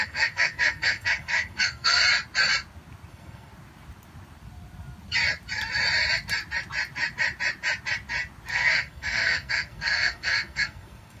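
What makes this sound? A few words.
junglefowl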